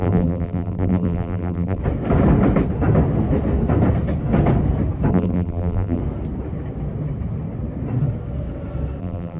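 Electric commuter train running on the JR Osaka Loop Line: a steady rumble of wheels on rail with irregular clattering knocks. From about eight and a half seconds in, a motor whine with several tones joins it, falling slowly in pitch as the train slows.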